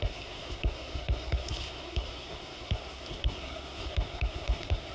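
Stylus tip tapping and clicking on a tablet's glass screen while handwriting a word: about a dozen sharp, irregularly spaced taps as the letter strokes begin and end.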